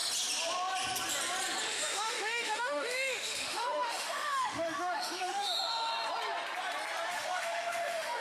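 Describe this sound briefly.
Basketball game in a gym: the ball bouncing on the hardwood amid shouting voices, all echoing in the hall.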